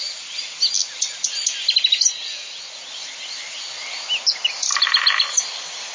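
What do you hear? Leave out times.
Outdoor nature ambience of animal calls: chirps and rapid trills over a faint steady hiss.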